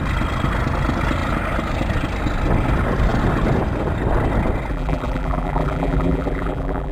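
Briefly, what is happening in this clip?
Diesel locomotive hauling coaches away, its low engine rumble slowly fading with distance, with wind on the microphone.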